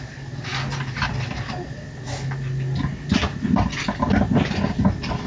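Light clicks and knocks of a metal bolt and screwdriver against the plastic pulsator hub of a top-loading washing machine as the bolt is set in place. The taps come in the second half, with two sharper knocks.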